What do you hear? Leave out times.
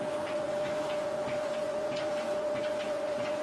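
Veneer peeling and clipping lathe running: a steady machine whine over continuous rattling and scraping of wood, with irregular knocks.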